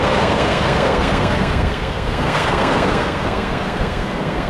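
Small waves washing up and drawing back over a sandy beach, swelling about a second in and again about halfway through, with wind buffeting the microphone.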